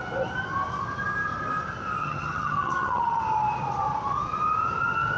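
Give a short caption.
Distant emergency vehicle siren in wail mode.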